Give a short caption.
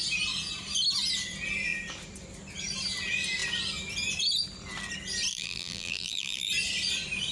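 A flock of rainbow lorikeets chattering: many high-pitched, overlapping chirps and screeches, with a faint steady hum underneath.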